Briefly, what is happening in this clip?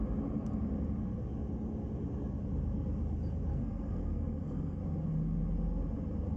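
Solaris Urbino 12 city bus heard from inside the cabin: a steady engine rumble while the bus stands still.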